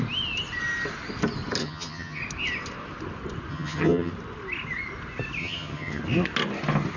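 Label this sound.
bird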